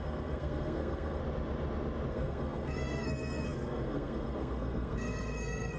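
Diamond DA40 light aircraft's engine and propeller droning at low power, heard from inside the cockpit. A high buzzing warning tone sounds for about a second around two and a half seconds in, then comes back about five seconds in and holds. It is typical of the stall warning going off as the plane flares and touches down near stall speed.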